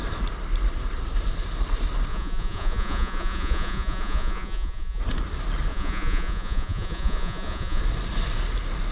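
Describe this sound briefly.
Wind buffeting the microphone in a steady low rumble, over water rushing and splashing past the nose of a windsurf board under sail.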